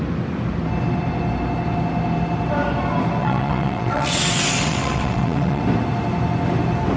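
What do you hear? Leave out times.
Tokyo Metro 9000 series subway train pulling away from the station, heard from inside the car.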